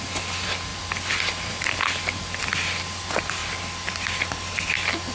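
A brush being drawn through a cat's fur: soft, irregular swishes and small clicks, the loudest stroke about two seconds in.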